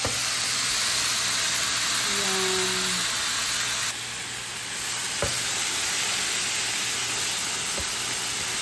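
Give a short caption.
Marinated beef short ribs (kalbi) sizzling on an electric griddle as they are laid down and turned with metal tongs, with a few sharp clicks of the tongs against the griddle.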